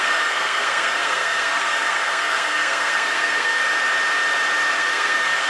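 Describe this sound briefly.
Columbo 5 hp three-phase router spindle running at high speed on an inverter drive: a steady high whine over the loud rush of its cooling fan.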